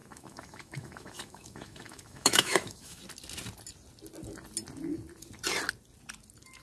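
Metal spatula stirring a thick chicken and potato curry in a steel pan: soft wet squelching with small scrapes against the pan, and two louder scrapes about two and five and a half seconds in.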